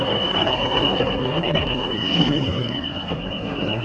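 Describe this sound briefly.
A paragliding variometer sounds a continuous high tone. Its pitch drifts slowly up and down with the climb rate, over steady wind rush on the microphone. The unbroken tone is the sign of strong lift while the glider is being drawn up inside a cloud (cloud suck).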